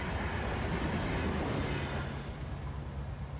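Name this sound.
train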